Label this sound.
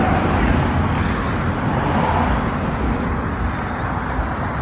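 ambient noise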